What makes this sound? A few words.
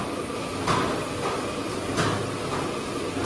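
machinery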